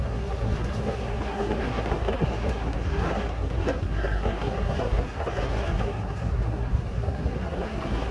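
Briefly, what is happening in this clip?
Crawler bulldozer's diesel engine running with a steady low drone as it pushes rock fill.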